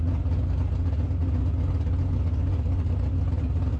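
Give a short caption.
Drag-race Chevrolet Vega's engine heard from inside the caged cockpit.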